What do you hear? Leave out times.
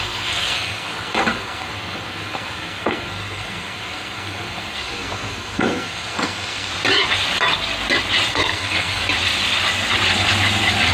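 Garlic longganisa sausage sizzling as it fries in oil in a metal pan.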